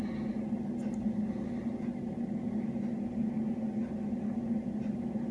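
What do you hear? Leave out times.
A steady low hum that stays the same throughout.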